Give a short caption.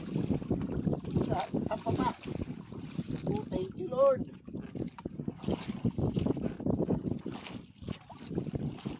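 Wind buffeting the microphone over the rush and splash of sea water against the hull of a sailing outrigger boat.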